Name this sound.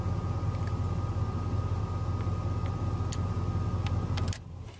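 car engine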